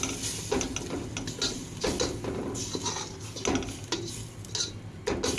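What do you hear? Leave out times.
A spatula stirring and scraping blended onion paste around a pan of hot oil, in irregular strokes, with the paste sizzling as it fries.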